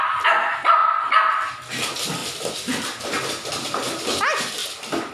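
Dogs play-fighting: a quick run of short, high-pitched barks and yips for about two seconds, then a noisier stretch of scuffling with a short rising whine about four and a half seconds in.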